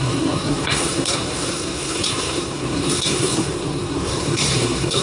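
A cooking utensil stirring a pan of luffa and rice vermicelli, knocking against the pan in about seven sharp, irregular clicks, over a steady low sizzle of the pan on the heat.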